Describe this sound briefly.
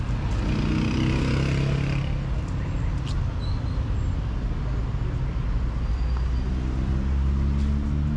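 Street traffic: a steady low rumble of car engines and tyres passing on the road alongside.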